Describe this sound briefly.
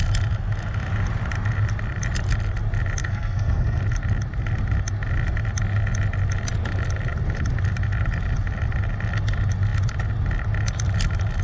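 Steady riding noise on a bike-mounted GoPro: a loud constant low rumble of wind and road.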